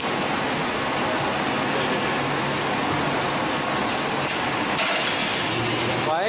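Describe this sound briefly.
PET bottled-water production line running, its bottle conveyor and shrink-wrap packing tunnel giving a steady, dense machinery din. Voices sound in the background.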